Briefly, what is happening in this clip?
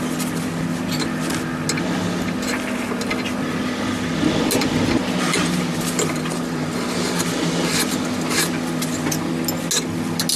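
Metal clinks and knocks as a steel anvil is fitted to its stand and bolted down with a hex key.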